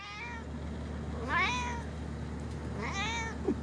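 Calico kitten meowing three times, each a short call bending down in pitch, about a second and a half apart.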